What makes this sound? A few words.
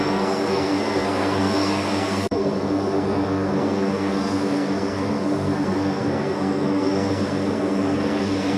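turboprop aircraft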